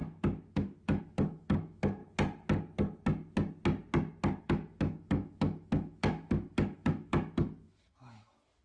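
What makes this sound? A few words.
mallet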